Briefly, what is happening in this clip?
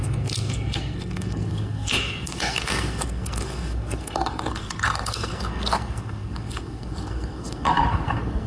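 Clear slime being pulled out of a plastic jar and stretched by hand, giving irregular sticky pops, clicks and squelches.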